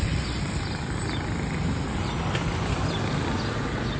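A motorcycle riding along a street: a steady engine and road rumble, with wind noise on the microphone, as other motorcycles pass.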